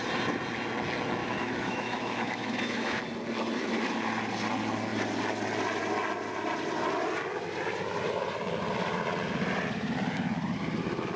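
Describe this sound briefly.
Sikorsky S-61N search-and-rescue helicopter flying past, its rotors and twin turboshaft engines running steadily.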